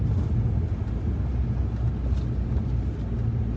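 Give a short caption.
Car driving up a hill, heard from inside the cabin: a steady low engine and road rumble.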